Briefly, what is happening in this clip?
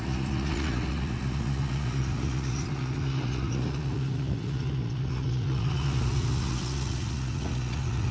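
Dump truck's diesel engine running steadily under load as it backs through soft dirt and raises its bed to tip the load.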